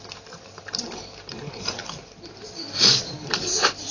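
Close-up mouth sounds of a man eating grilled chicken: soft wet chewing with small clicks and lip smacks, and one louder wet smack about three seconds in.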